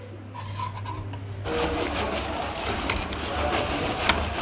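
Fries deep-frying in hot oil: a dense crackling sizzle that starts suddenly about one and a half seconds in, over a low steady hum.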